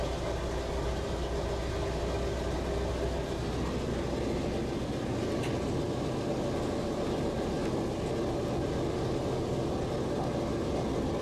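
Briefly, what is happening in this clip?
B-17 bomber's Wright R-1820 Cyclone nine-cylinder radial engines running steadily at idle, heard from inside the fuselage.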